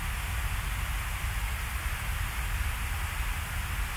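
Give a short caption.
Steady, unchanging noise: an even hiss with a strong deep rumble underneath, with no tune, beat or separate events.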